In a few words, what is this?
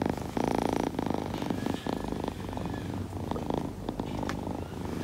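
cat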